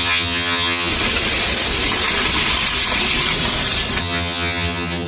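Whole fish sizzling steadily in oil on a flat iron tawa over a gas burner, with a few clicks and scrapes of a metal spatula on the pan as it is worked under the fish.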